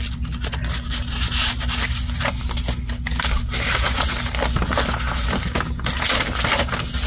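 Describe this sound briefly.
Paper rustling and crinkling as the pages of a handmade paper journal are turned and tucked cards and tags are handled.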